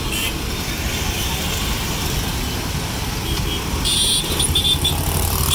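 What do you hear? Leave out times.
Dense city traffic heard from a moving auto-rickshaw: a steady low engine rumble with motorcycles around, and vehicle horns tooting several times.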